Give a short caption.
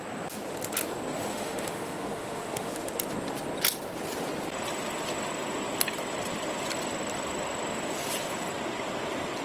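Dry sticks and bamboo branches snapping and clattering as they are broken and piled.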